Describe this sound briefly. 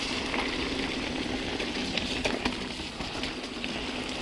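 Mountain bike descending a loose gravel forest trail: tyres rolling over grit and stones, the bike rattling, and wind buffeting the handlebar-mounted camera, with a steady low hum that drops out briefly a few times.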